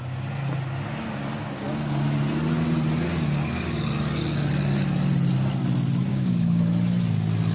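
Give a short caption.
A motor vehicle engine running and revving, its pitch rising and falling.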